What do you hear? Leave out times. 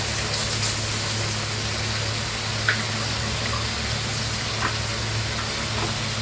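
Marinated chicken pieces sizzling in a wok while a metal spatula stirs them, scraping and knocking against the pan.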